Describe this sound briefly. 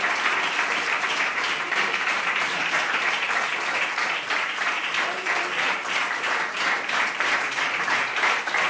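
Audience applauding steadily.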